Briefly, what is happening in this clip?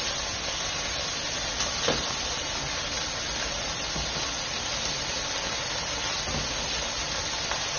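Chicken and vegetables sizzling steadily as they sauté in a frying pan, with a few brief clicks of a utensil against the pan.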